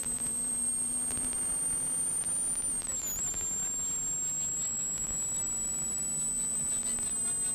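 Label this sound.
car engine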